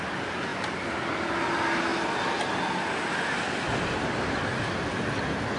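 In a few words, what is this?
traffic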